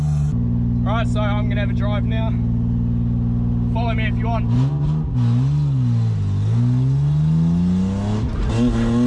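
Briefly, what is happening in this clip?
Nissan Skyline R33 drift car's engine revving up and down over and over as it is thrown through a drift, with tyres squealing.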